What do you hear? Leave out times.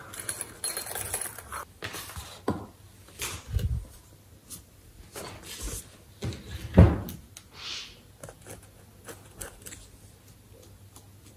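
Hands handling and setting down objects on a tabletop: a few thuds.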